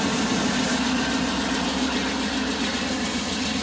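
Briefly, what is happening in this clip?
Freight train rolling past, a steady rumble and clatter of wheels on the rails.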